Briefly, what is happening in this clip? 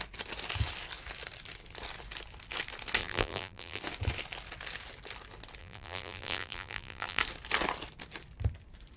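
Foil trading-card pack wrappers being torn open and crinkled by hand: irregular crackling and rustling.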